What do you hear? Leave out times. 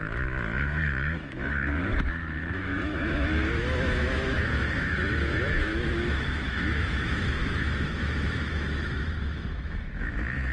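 Dirt bike engine heard from on board, revving hard and easing off over and over as it is ridden round a motocross track, its pitch climbing and dropping with each burst of throttle and gear change.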